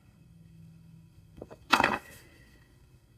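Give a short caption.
Plastic case of a bloated Pocket Juice power bank being handled and pried at its seam: faint scratching.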